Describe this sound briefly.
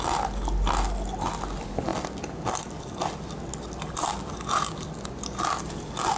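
Close-miked biting and chewing of tortilla chips: crisp, irregular crunches.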